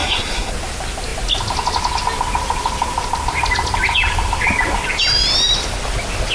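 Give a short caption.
Birds calling.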